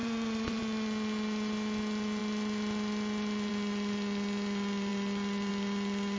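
Robin DR400's piston engine and propeller droning steadily at low taxiing power, heard from inside the cockpit; the pitch sags slightly over the seconds.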